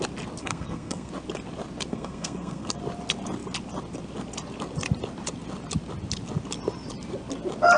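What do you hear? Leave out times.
Close, crisp crunching and chewing of raw bamboo shoot and fresh vegetables: a steady run of small sharp clicks.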